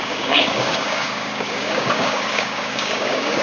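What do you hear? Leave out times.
Steady rush of flowing stream water, with a few short splashes.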